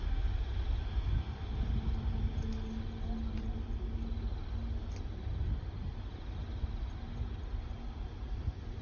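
Jet engines of a Korean Air twin-engine airliner on its takeoff run, a deep low rumble that is loudest at first and slowly fades as the plane moves off down the runway.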